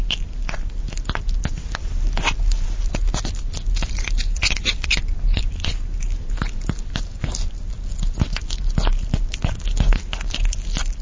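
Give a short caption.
Sticky, tacky crackling of clear petroleum-jelly lip balm in a metal tin as an applicator is dipped in and pulled out in stretching strands.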